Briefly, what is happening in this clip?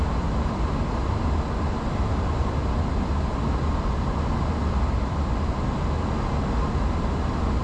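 Steady, loud cockpit noise of an Airbus A340-600 during its take-off and departure: a deep, even rumble of airflow and its four Rolls-Royce Trent engines, with a faint steady hum above it.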